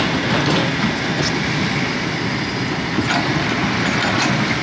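Kobelco SK200-10 hydraulic excavator working, its diesel engine running steadily, with a few sharp clacks scattered through, the loudest about three seconds in.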